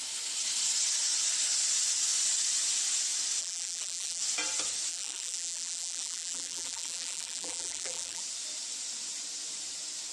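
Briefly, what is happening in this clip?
Chopped vegetables sizzling loudly in hot oil in a pan as they are stirred with a wooden spatula.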